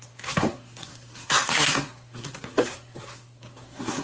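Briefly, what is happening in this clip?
Cardboard shipping boxes and a styrofoam box inside them being handled and opened, giving an uneven string of knocks, scrapes and rustles, with a steady low hum underneath.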